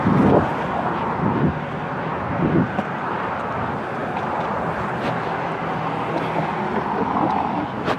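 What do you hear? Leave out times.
Street traffic: a car's engine and tyres going by close at hand.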